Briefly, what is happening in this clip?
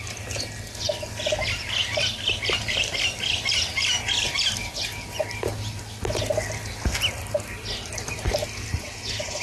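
Ducklings peeping faintly in several bouts of quick, high repeated calls, with a few sharp ticks in between.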